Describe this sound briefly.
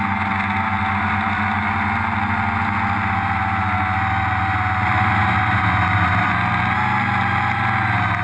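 Multirotor drone motors and propellers heard from the drone's own camera: a steady, wavering whine over a buzzing hum.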